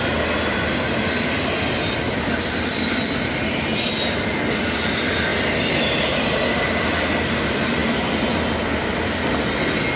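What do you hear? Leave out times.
Norfolk Southern intermodal train's double-stack container well cars rolling past close by: a loud, steady rumble of steel wheels on the rail.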